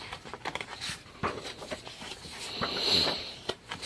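Paper handout sheets being handled and shuffled by hand, with soft rustles and light taps as they slide and are set down. About three seconds in, a short breathy sound, the loudest thing here.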